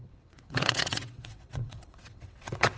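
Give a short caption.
A deck of oracle cards shuffled and handled by hand.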